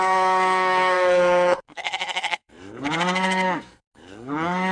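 Farm animal calls. A long steady moo-like call is followed by a short quavering bleat, then two shorter moos that rise and fall. Each is cut off abruptly, like separate clips joined together.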